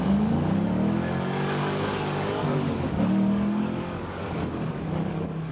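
LS3 V8 of a 1969 Camaro convertible accelerating hard: the engine note climbs, drops at a gear change about three seconds in, climbs again, then settles to a steady note near the end.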